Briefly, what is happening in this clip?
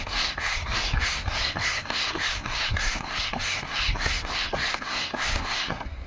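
Hand barrel pump inflating an inflatable float tube through its hose.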